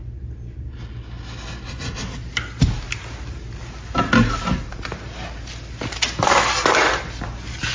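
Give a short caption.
Cork wallpaper being handled and worked onto a wall: a few bumps and knocks.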